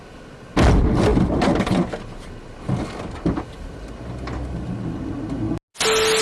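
Side-impact car collision heard from inside the car: a sudden loud crunch about half a second in, a second or so of crashing and knocking as the cars grind together, then two smaller knocks.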